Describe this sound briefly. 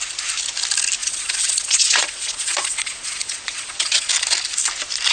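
The shot-through fabric-and-PU-foam anti-spall cover of a steel armour plate being torn and peeled open by hand: irregular crinkling, ripping and rustling of the glued fabric layers and foam.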